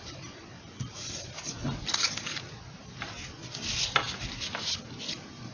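Cut-paper fraction pieces being slid and tapped into place on a wooden tabletop: soft scattered rustling and light taps, with a sharper tap about four seconds in.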